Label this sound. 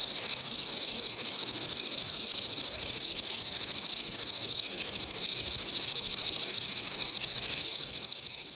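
insect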